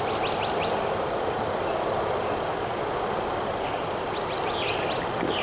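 A bird calling twice: two quick runs of high chirps, one about half a second in and one about four and a half seconds in, over steady outdoor background noise.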